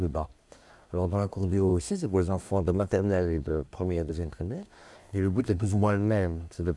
Court-St.-Étienne, Belgique - The school director
The school director is talking about his school to children and he explains what is Nonviolent Communication. This moment is recorded by children (6-8 years).
25 February 2015, ~17:00